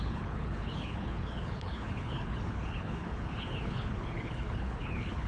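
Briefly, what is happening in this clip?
Outdoor ambience: small birds chirping repeatedly, in short high calls, over a steady low rumble.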